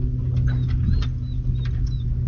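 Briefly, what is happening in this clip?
A dog on the boat's bow deck gives a few short, high whimpers over a steady low motor hum.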